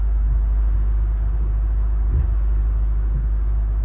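Steady, loud low rumble of a motorboat running under way across choppy water.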